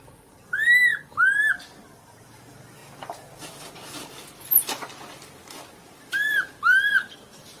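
Newborn macaque crying: four short, high-pitched arched coo calls, each rising and falling, in two pairs, one pair about a second in and the other about six and a half seconds in. A brief very high falling chirp comes midway between them.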